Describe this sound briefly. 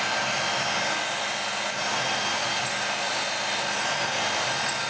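MAHO MH400E CNC milling machine drilling holes with a twist drill under flood coolant. A steady running noise gives way to scattered clicks.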